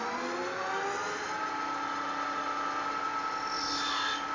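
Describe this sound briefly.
Industrial lathe turning brass.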